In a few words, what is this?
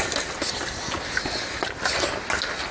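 clicks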